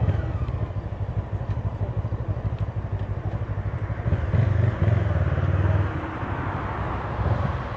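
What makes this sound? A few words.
jet airliner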